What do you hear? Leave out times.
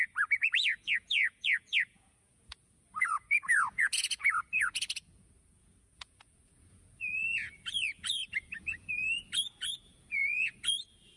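White-rumped shama singing in separate phrases with pauses between.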